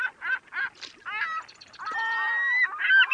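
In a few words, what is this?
honking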